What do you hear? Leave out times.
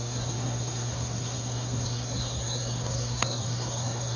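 Insects buzzing steadily in a high, even drone, over a low steady hum.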